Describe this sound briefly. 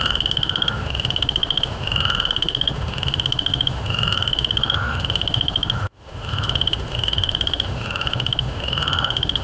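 Frog calls.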